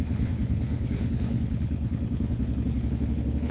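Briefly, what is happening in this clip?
Kawasaki KFX 700 ATV's V-twin engine running under way.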